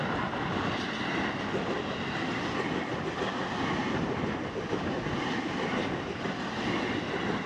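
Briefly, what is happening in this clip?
JR East E257-500 series electric train approaching and passing over a level crossing, its wheels clattering over the rails.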